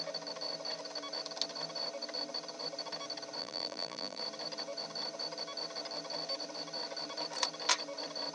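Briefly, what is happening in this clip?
A 3D printer's stepper motors running steadily with a high whine, the pitch stepping on and off in places as the motors move. A few sharp knocks stand out over it.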